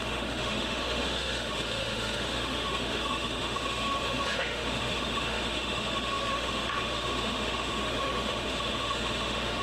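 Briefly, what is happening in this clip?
Borewell drilling rig's engine running loud and steady.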